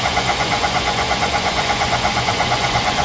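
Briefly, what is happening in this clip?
Stepper motors of a Printrbot 3D printer converted to a Hypercube CoreXY frame, buzzing and whining as the print head darts back and forth at very high speed over the last layer. The sound has a fast rattling flutter, and brief higher-pitched chirps come now and then.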